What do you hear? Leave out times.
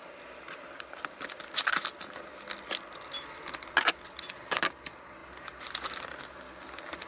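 Gift-wrapping paper crinkling and rustling as it is folded and creased around a small box, with many sharp crackles as the folds are pressed down.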